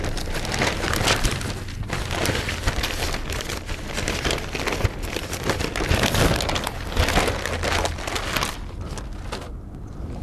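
Paper rustling and crinkling as sheets are handled, a dense irregular crackle that dies away about eight and a half seconds in.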